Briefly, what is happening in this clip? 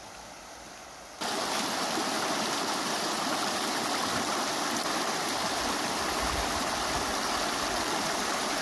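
Shallow rocky river flowing.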